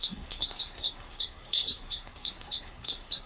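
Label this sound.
remote control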